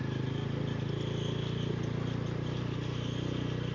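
TVS Apache RTR 180's single-cylinder engine running at a steady pace under way.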